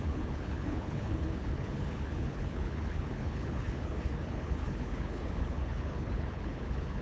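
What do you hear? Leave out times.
Steady running rumble and rail noise heard from inside a carriage of a Sydney Trains K-set double-deck electric train travelling at speed.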